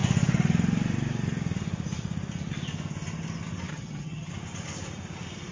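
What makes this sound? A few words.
vehicle engine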